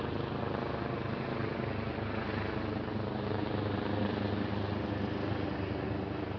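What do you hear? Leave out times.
Helicopter engine and rotor running steadily in flight.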